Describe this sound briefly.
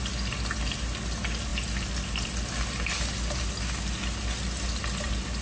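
Chopped garlic and galangal sizzling in oil in a nonstick frying pan: a steady, quiet sizzle as they are stirred with a silicone spatula, with a few faint taps of the spatula against the pan.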